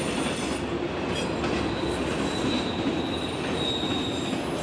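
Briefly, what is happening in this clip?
Norfolk Southern freight train of autorack cars rolling past: a steady, loud noise of steel wheels on rail, with short high-pitched wheel squeals now and then.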